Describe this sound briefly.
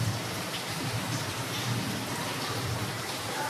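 Steady rain falling on a tiled roof, water dripping from the tile edges.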